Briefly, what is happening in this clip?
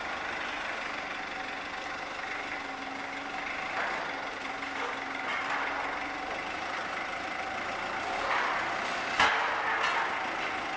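Forklift engine running steadily as it carries and lowers a load.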